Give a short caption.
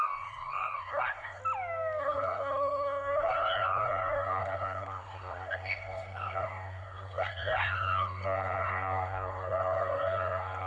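A group of coyotes howling and yipping together: several wavering, overlapping howls with sharp yips.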